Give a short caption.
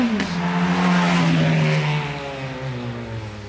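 A car engine accelerating past, its note climbing.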